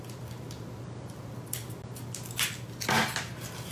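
Scissors and a plastic ribbon spool being handled on a craft mat: a few faint clicks and ticks, then a sharper click about three seconds in, over a steady low hum.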